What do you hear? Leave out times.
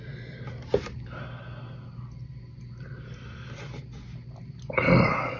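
A man's sharp breaths, sniffs and gasps through a hot-pepper burn, his nose running. They come in about half a dozen short bursts with quiet gaps between, over a steady low hum.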